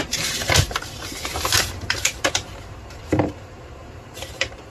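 Crumpled brown paper crackling and rustling as it is handled, in a quick run of sharp crinkles that thins out after about three seconds into a few fainter ones.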